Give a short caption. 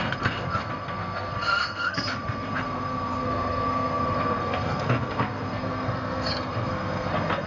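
The 6466A diesel engine of a 1987 John Deere 792LC excavator running steadily.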